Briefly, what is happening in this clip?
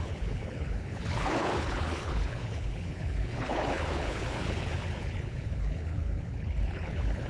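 Sea waves breaking on a shore.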